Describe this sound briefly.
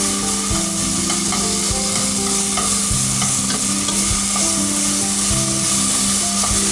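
Julienned ginger and garlic sizzling in a little oil over medium heat in a BRUNO Multi Grill Pot, stirred with chopsticks; the frying hiss grows slowly louder as the aromatics cook until fragrant.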